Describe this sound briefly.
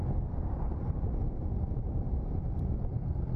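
Honda CMX250C Rebel's air-cooled parallel-twin engine running at a steady road speed, heard from a handlebar-mounted camera, with wind noise over the microphone and the rush of the ride.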